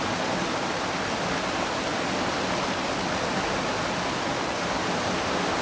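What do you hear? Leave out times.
Small waterfall pouring into a stream beneath snow and ice: a steady, even rush of churning water with no change in level.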